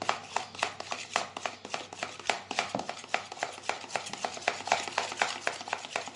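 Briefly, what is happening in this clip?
A hand beating wet, sticky dough in a glass bowl.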